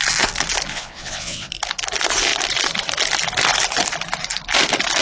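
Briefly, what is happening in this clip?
Foil wrapper of a baseball card pack crinkling and crackling as it is torn open and handled.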